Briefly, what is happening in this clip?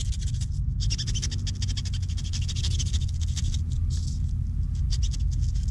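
Razor blade cutting and scraping excess cured expanding spray foam off an aircraft door frame, in many short scratching strokes, over a steady low rumble.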